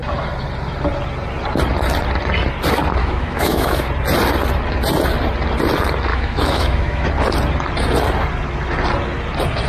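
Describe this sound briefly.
Concrete mixer truck's diesel engine running steadily, with short knocks and scrapes from hand tools on concrete. Later on, concrete is sliding down the truck's chute onto the mesh-reinforced pad form with a steady rushing sound.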